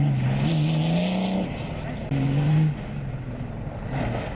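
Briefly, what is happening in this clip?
Off-road rally car's engine being driven hard on gravel: the revs climb and drop back again and again as it changes gear.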